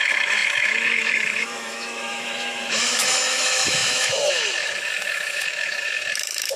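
Radio-controlled excavator's small electric motors whining steadily as the arm swings round and the boom lowers the bucket, the whine changing pitch as each movement starts and stops. A brief loud buzzing burst about six and a half seconds in.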